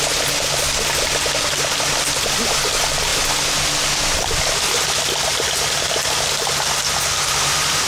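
Water trickling and pouring steadily into a small creek pond over a steady low hum, with a short bump about four seconds in.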